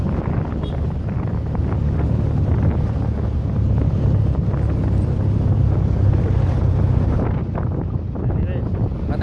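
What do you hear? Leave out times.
Wind buffeting the microphone on a moving motorcycle, a steady deep rush with the bike's road and engine noise underneath.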